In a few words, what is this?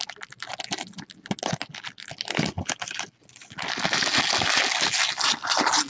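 foil wrapper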